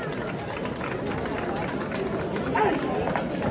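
Large outdoor crowd talking: a steady babble of many overlapping voices, with one voice briefly louder nearly three seconds in and a short click soon after.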